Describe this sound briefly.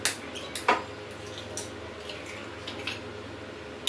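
Scattered light clicks, taps and clinks of eggshells and utensils against glass and metal mixing bowls as eggs are cracked and handled, over a faint low hum.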